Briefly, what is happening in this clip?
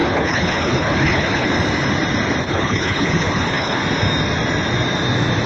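450-size electric 3D radio-controlled helicopter hovering, its rotor and motor running steadily.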